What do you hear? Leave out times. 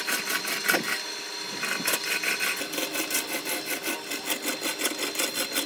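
A gouge cutting into a large glued-up wooden blank spinning on a wood lathe, a fast even scraping chatter as the tool meets each turn of the wood.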